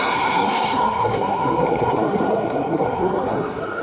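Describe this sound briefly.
Fire engine's diesel engine running as the truck pulls out.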